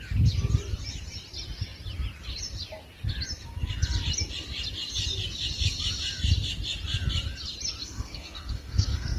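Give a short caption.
Rapid high chittering in three spells.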